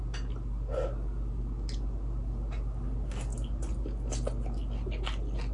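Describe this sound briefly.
Close-miked chewing of a mouthful of minced beef and onion pie in gravy with pastry.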